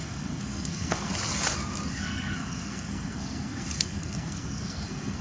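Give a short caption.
Outdoor ambience.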